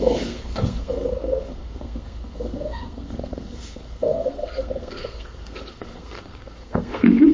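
Cat purring, a steady low rumble with soft, uneven swells. A brief, much louder sound comes near the end.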